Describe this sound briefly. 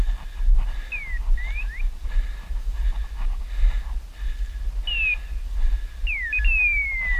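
Short whistled calls, clear and sliding.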